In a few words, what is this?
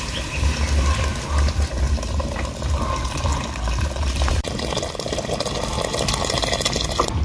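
rooster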